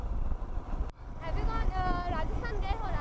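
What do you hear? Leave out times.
Royal Enfield Himalayan's single-cylinder engine running while riding, a steady rumble mixed with wind noise on the microphone.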